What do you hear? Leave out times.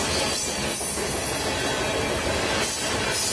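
Freight train of loaded tank cars and covered hoppers rolling past close by: a steady loud rumble of steel wheels on rail with clickety-clack over the rail joints.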